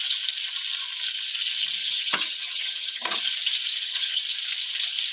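Hot oil sizzling steadily in a frying pan as chopped chillies fry for a tadka (tempering), with a spatula scraping the pan three times.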